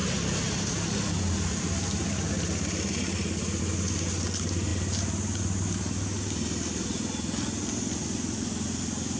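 Steady low engine hum, with a few faint crackles.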